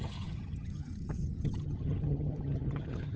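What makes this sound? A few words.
boat motor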